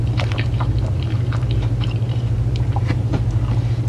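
Close-up sounds of a person chewing a cheesesteak sandwich and biting into it again, many small wet mouth clicks, over a steady low hum.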